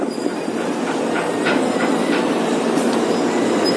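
Strong wind buffeting an unshielded phone microphone, a steady rushing rumble with no windscreen to soften it.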